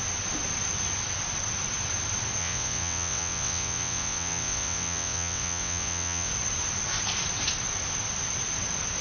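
A steady, high-pitched, insect-like trill or whine runs throughout, with a few faint soft ticks about seven and a half seconds in.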